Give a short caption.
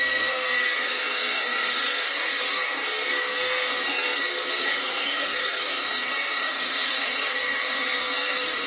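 Mini MJX F-Series RC helicopter's small electric motors and rotors running in a steady high-pitched whine as it hovers.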